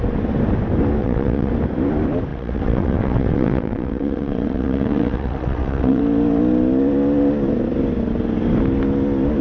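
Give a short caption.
Dirt bike engine revving up and down with the throttle as it climbs a rough trail.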